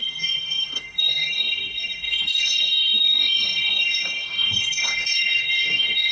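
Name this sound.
chimes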